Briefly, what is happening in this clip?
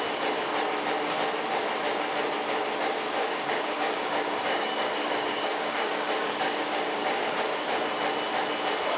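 Steady machinery running noise with a constant hum and a faint high whine, unchanging throughout.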